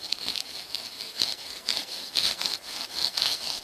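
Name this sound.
handsaw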